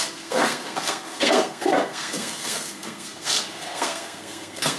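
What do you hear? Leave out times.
Rummaging through a cupboard full of stored shopping bags: irregular bursts of bag rustling and handling, with a few knocks of items and the cupboard.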